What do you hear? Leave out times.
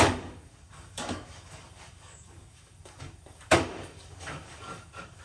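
Hands arranging woven coconut-leaf rice packets in a large metal cooking pot: dry leaves rustle, with a series of sharp knocks at irregular intervals.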